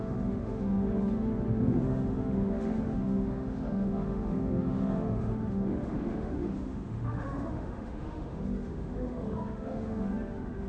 The square is surrounded by the cathedral Sv. Stosije/ Saint Anastasia, two Cafes and the Theological Seminar. Inside the Seminar someone is playing piano, noise from the cafes, groups of people crossing the square, muttered conversations.